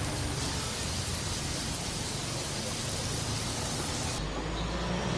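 Tomatoes, red chilies and shallots sizzling steadily as they fry in hot oil in a non-stick pan. About four seconds in, the sizzle thins and a low rumble joins it.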